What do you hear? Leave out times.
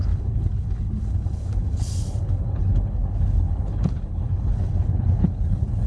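Car driving slowly on a gravel track, heard from inside the cabin: a steady low rumble of engine and tyres, with scattered small ticks and crackles from the loose surface.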